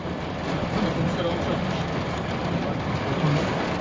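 Steady rushing noise of a heavy storm, wind and driving rain, blended with a running vehicle engine, with faint voices underneath.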